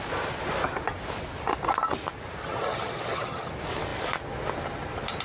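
Light metallic clicks and taps from an aluminium mess tin and its wire bail handle being handled and set down, with a cluster of clinks about one and a half to two and a half seconds in and a few single ticks later, over a steady faint hiss.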